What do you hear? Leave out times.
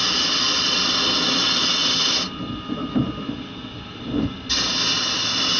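Sandblasting in a blast cabinet: the blast gun hisses loudly with compressed air and abrasive as it strips paint from a Tonka toy's steel parts.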